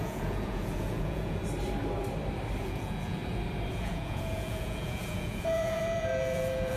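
Alstom Metropolis C830 metro train running through a tunnel, heard from inside the car: a steady rumble of wheels on rail. About five and a half seconds in, a steady electric whine from the traction equipment joins it and drops a step lower in pitch.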